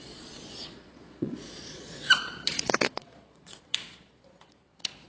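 Whiteboard marker drawing lines on a whiteboard: rubbing strokes with a short squeak about two seconds in, then several sharp clicks.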